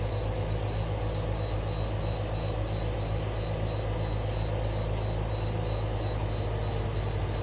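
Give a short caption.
Rice transplanter's small engine running steadily as the machine drives slowly forward.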